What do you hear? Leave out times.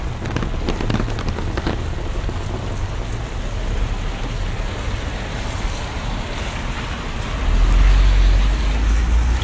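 Steady rain falling.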